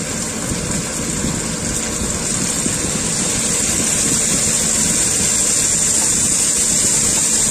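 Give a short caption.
Minced garlic and satay hot-pot paste sizzling in hot oil in a nonstick frying pan.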